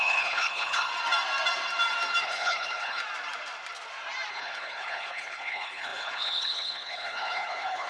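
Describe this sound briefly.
Basketball bouncing on a hardwood court during live play, over the voices of players and spectators in the hall.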